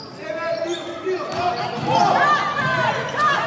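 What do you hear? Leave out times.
Basketball game in a large hall: a ball bouncing on the court among players' voices.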